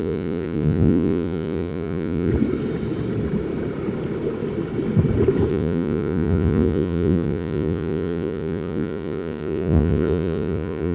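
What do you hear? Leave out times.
Underwater ambience heard through a submerged camera: a muffled, churning low rumble of water.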